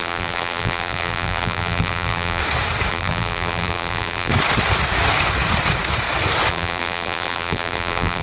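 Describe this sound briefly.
Steady hiss of skis sliding over groomed snow, mixed with uneven wind rumble buffeting a phone microphone while moving downhill.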